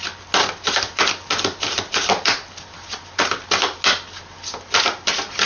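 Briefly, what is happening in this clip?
A tarot deck being shuffled by hand.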